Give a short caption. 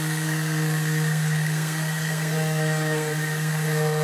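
Hyper Tough 2.5-amp 5-inch random orbital sander running hard against a rough pallet board, holding its speed without bogging down.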